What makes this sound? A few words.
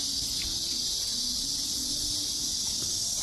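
insects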